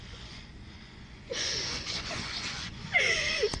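Human breathy vocal sounds: a breathy exhalation about halfway through, then a short voiced cry near the end, over low rumble on the microphone.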